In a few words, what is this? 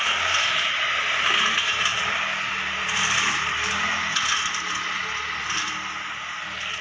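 brush cutter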